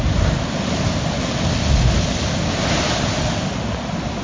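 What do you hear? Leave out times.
Ocean surf breaking and surging over a rocky shore: a steady, rushing wash of white water.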